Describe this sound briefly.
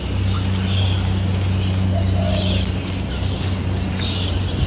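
Birds chirping and calling in bushland.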